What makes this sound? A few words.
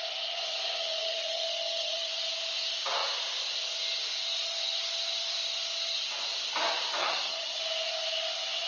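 breathing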